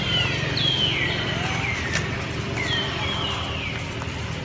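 Birds calling: short whistled notes that fall in pitch, in runs of two or three, over a steady low hum.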